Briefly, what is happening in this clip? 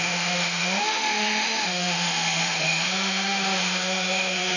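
Two-stroke chainsaw at full throttle cutting into a tree trunk, its engine pitch dipping and recovering as the chain bites.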